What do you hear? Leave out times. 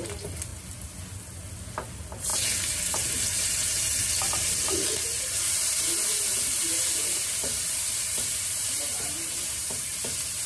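Garlic and dried chilies frying in oil in a nonstick wok.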